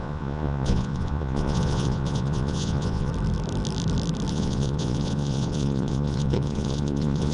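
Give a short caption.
Wind rushing over a bike-mounted action camera's microphone, with tyre and road noise from a road bike riding in a group at speed.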